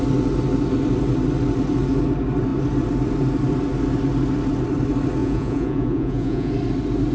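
Wood lathe running at a steady speed, its motor hum constant, while abrasive paper held by hand is pressed against the spinning green casuarina bowl. A high hiss runs over the hum and dips briefly twice.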